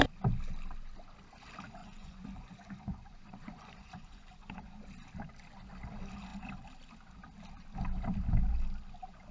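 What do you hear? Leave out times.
Paddling an Ascend FS12T sit-on-top fishing kayak: the double-bladed paddle dips and pulls through calm water and water laps along the hull. A few louder low rumbles come through.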